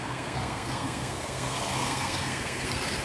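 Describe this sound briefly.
Kia Sedona's 3.8-litre V6 engine idling steadily with a low, even hum.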